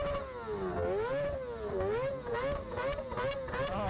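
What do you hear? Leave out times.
Sport motorcycle engine revved repeatedly at a standstill by a hand twisting the throttle. It climbs steeply.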